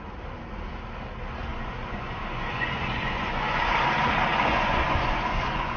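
Fire pumper's engine and road noise heard from a car behind it, growing louder from about two seconds in as the car draws alongside and passes the truck, with a steady low rumble underneath.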